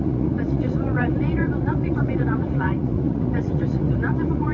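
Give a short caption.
Steady cabin noise of a Boeing 737-900 in cruise or descent, the drone of its CFM56-7B turbofans and the airflow heard from a window seat beside the engine, with a voice speaking over it.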